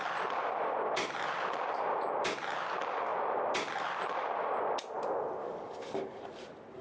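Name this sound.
carbine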